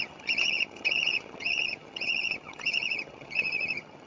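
Kea chick begging as it is fed by an adult: a rapid, even series of short, wavering calls, about two a second.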